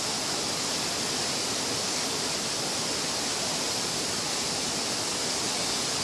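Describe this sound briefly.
Steady, unbroken rushing noise with no other sounds standing out of it.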